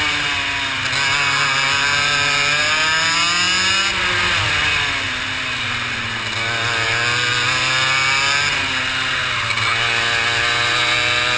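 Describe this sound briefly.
Two-stroke racing kart engine at full race pace, heard onboard: its pitch climbs on the throttle and drops several times when braking for corners.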